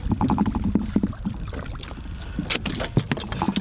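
A triggerfish splashing at the surface as it is hauled aboard an inflatable boat, then a run of sharp knocks and slaps in the second half as it flaps on the deck, over a steady low wind rumble on the microphone.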